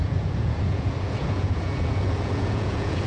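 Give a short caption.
Norfolk Southern diesel locomotives passing.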